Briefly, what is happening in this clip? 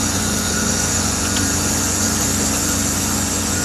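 Carpet-cleaning extraction machine running steadily, a constant low hum under a high suction hiss through the hose.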